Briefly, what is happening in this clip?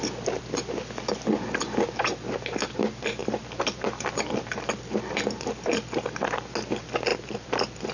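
Close-miked chewing of crisp chocolate pieces from a chocolate-coated bread ring: many small, irregular crunches and mouth sounds.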